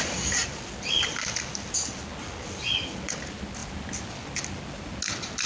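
A cockatiel cracking seeds at a plastic seed cup: a string of sharp, irregular clicks and crunches from its beak, a few seconds apart, with the loudest pair near the end.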